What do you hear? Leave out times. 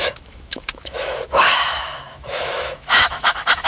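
A woman panting and blowing out hard through an open mouth.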